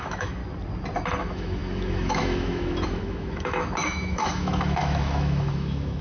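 Ceramic bowls and dishes being handled and set down, clinking and knocking against one another in a string of sharp clinks with short ringing.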